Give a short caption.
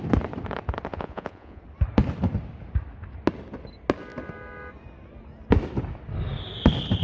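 Aerial fireworks bursting: repeated booms of shells with dense crackling stars.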